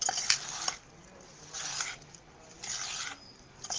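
A metal spoon mixing moth bean chaat (beans, chopped potato, tomato and onion) in a stainless steel bowl: scraping stir strokes about once a second, with a few clinks of spoon against bowl in the first second.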